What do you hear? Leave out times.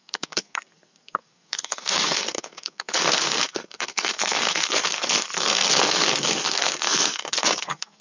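Clear plastic wrapping around a pack of yarn skeins crinkling and crackling as it is handled and opened, in long loud stretches broken by short pauses.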